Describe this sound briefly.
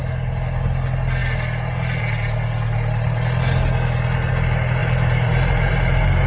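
Engine of a lifted Toyota Hilux pickup running at low revs as it crawls down a steep dirt slope toward the microphone, growing louder as it nears; the engine note drops just before it passes.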